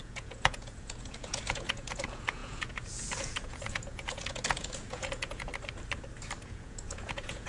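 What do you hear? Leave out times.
Computer keyboard typing in quick irregular runs of key clicks, with a few dull thumps.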